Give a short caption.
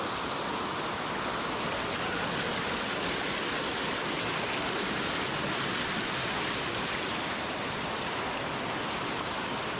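River water rushing over shallow stepped rock ledges close to the microphone: a loud, steady rush of whitewater.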